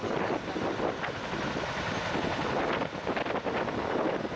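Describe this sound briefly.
Helicopter engines and rotors running with a steady, loud rumble, mixed with wind buffeting the microphone.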